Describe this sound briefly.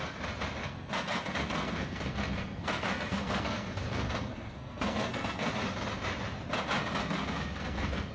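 Diesel-hauled freight train passing close by.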